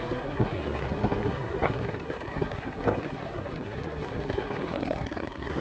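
Longtail boat engine running steadily, mixed with wind buffeting the microphone; a louder burst comes near the end.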